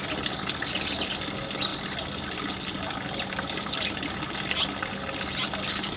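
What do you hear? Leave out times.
House sparrows chirping in short high notes.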